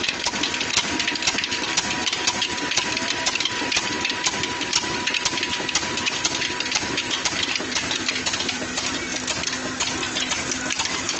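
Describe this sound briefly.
Old 26 HP desi stationary engine running under load, belt-driving a chakki flour mill.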